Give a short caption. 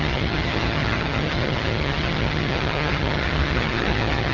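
Steady rush of running, spraying and splashing water in an indoor water park.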